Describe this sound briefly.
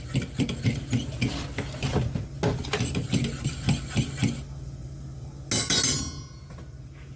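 Eggs and milk being beaten with a utensil in a stainless steel bowl.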